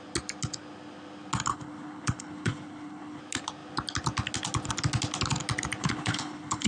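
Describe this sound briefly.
Typing on a computer keyboard: a few scattered keystrokes.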